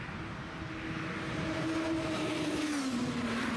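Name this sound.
car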